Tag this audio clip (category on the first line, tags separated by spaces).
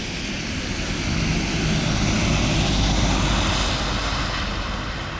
Sound effects > Vehicles
bus transportation vehicle